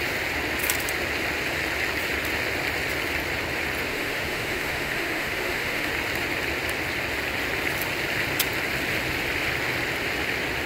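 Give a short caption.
Steady outdoor background hiss, with a few faint clicks and rustles as cord is wrapped and pulled tight around a wooden stake.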